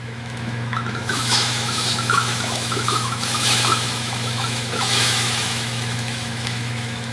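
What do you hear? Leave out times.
Red wine glugging and splashing from a bottle as it is poured into a hot stockpot, coming in uneven swells, over a steady low hum.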